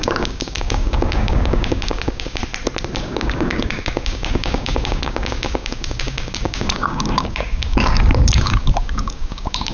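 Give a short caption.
Tongue and mouth sounds made right at the microphone: a continuous run of rapid, wet tongue clicks and smacks, with a few heavier, deeper passages.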